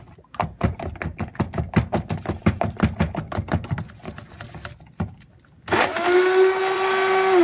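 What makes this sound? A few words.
stick blender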